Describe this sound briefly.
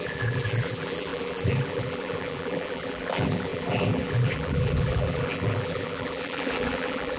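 Honeybees of a crowded, populous colony buzzing in a steady hum over an opened wooden hive, with scattered clicks and knocks as the frames are handled.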